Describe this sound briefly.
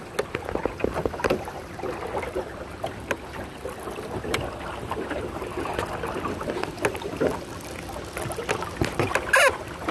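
River water lapping and splashing along a jon boat's hull as it moves under its electric trolling motor, with scattered small splashes and clicks.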